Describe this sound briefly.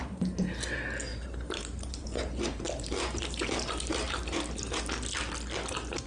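A person slurping ramen noodles in spicy broth.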